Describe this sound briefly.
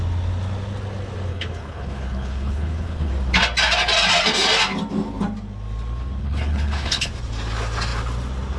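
Off-road Jeep engine running at low revs on a trail, its pitch rising and falling with the throttle.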